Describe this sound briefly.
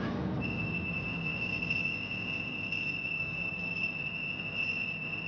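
Small open-carriage cave train running along its track with a steady rumble and rattle.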